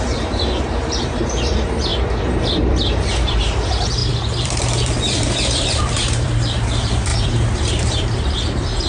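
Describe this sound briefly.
Aviary birds: many short high chirps throughout.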